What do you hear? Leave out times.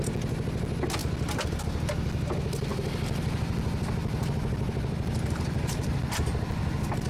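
Engine on a fishing boat running steadily with a deep, even drone, with scattered clicks and knocks from fishing gear on deck.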